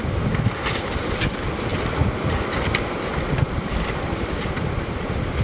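Strong sea wind rumbling and buffeting on the microphone, over waves washing on the shore, with scattered brief crackling ticks.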